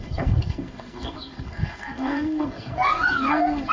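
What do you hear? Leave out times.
Animal calls.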